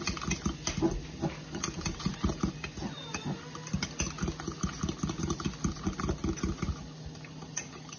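A fork beating egg-and-cheese waffle batter in a glass measuring cup, with quick, uneven clinking taps against the glass.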